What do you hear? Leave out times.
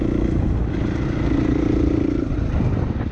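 Husqvarna FX350 single-cylinder four-stroke dirt bike engine running under way on a trail, its pitch rising and falling over and over as the throttle is opened and rolled off.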